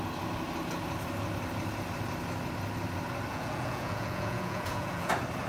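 Diesel engine of heavy construction machinery idling steadily, with one sharp knock near the end.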